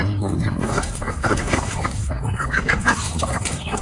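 Domestic hens clucking in short, irregular calls while the flock forages and pecks at grass.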